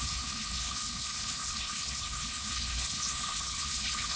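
Mushrooms sizzling as they sauté in a stainless steel frying pan: a steady high hiss.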